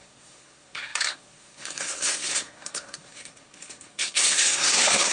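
Loose plastic LEGO bricks clicking and clattering as a hand rummages through a pile of them: a few scattered clicks at first, then a denser, louder rattle from about four seconds in.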